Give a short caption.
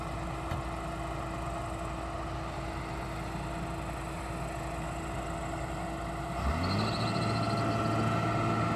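Diesel engines of two John Deere tractors working under load to tow a John Deere combine stuck in mud.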